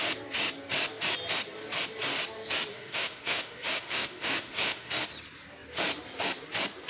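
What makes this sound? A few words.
spray gun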